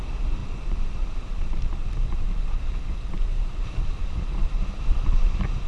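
A vehicle driving through a flooded dirt road: a steady low engine and road noise with water washing under the tyres, and wind buffeting the microphone. A short knock comes about five and a half seconds in.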